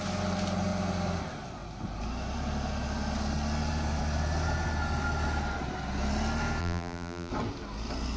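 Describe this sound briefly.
Heavy earthmoving machine's diesel engine running hard, its pitch rising and falling again and again as it revs under load.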